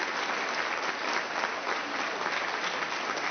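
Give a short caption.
Audience clapping steadily, a dense patter of many hands.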